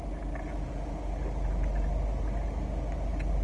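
Low, steady vehicle rumble heard from inside a car cabin, growing louder about one and a half seconds in, with a few faint ticks over it.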